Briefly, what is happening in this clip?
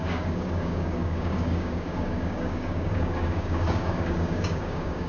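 Schindler 3300 MRL traction elevator travelling, heard from inside the cab.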